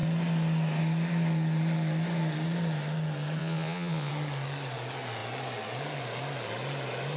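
Turbocharged diesel engine of a red International pro stock pulling tractor running flat out while dragging the weight sled. Its pitch holds steady, then from about four and a half seconds in it sags and wavers up and down as the engine pulls down under the sled's load.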